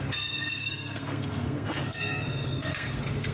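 Metal tyre levers knocking and clinking against a motorcycle's spoked wheel rim as a tyre is worked on a tyre-changing stand, with a ringing metallic clank about half a second in and a few sharper knocks after it. A steady low hum runs underneath.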